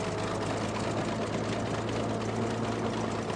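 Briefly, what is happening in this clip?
Bulldozer's diesel engine running steadily, heard from on board the machine.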